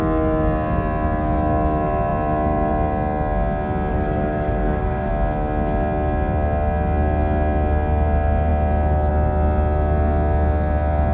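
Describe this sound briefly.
Airliner engines droning inside the passenger cabin during the descent to land.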